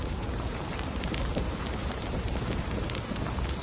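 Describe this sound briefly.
Oil sizzling under a Korean vegetable pancake frying on a round griddle pan over a portable gas stove: a steady hiss dotted with many quick crackles and pops.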